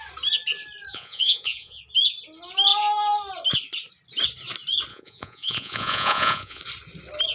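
Caged sooty-headed bulbuls giving repeated short, sharp chirps about twice a second. A longer rising-and-falling call comes about two and a half seconds in, and a brief flurry of wing flapping comes about five and a half seconds in.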